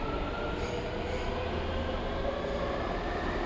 Yongchun Station, Xinyi District - Into the MRT stations
Taipei City, Taiwan